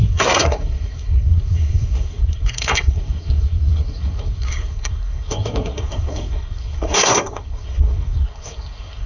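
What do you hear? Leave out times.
Steel wrenches and a socket ratchet clinking and knocking against the car's sheet metal as they are picked up, set down and worked on the pump bolts.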